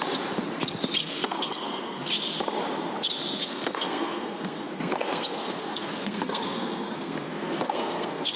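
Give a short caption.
Tennis match in an indoor arena.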